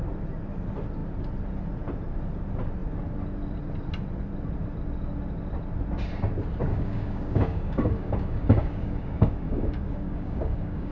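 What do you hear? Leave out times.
A passenger train running along the track, heard from on board: a steady low rumble of wheels on rail with irregular clicks and knocks from the wheels over rail joints.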